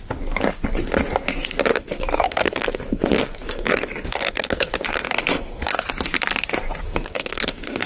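Close-up eating sounds: crackling bites into the hard pink chocolate coating of an ice cream bar, with chewing in between, as a string of irregular sharp cracks.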